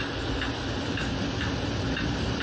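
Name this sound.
clock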